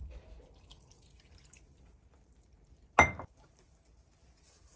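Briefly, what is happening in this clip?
Kitchenware being handled.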